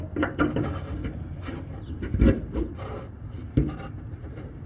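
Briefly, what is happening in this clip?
Hands handling a fuel pump's plastic wiring connector and hose at the tank access hole: irregular small knocks, clicks and rubbing, close to the microphone.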